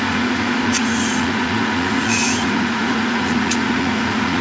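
Extraction fan running with a steady hum. Over it come two sharp clicks, about a second in and near the end, and two brief high fizzes from the electrified carbon fibre brush on the stainless steel weld: the tiny hydrogen pops of electropolishing.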